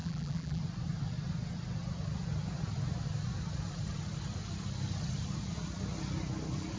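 Steady low engine hum, like a motor vehicle idling, with a faint even hiss above it.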